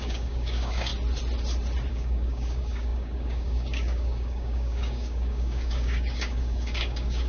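A steady low hum, with faint, scattered crinkles and snaps of thin disposable gloves being pulled onto the hands.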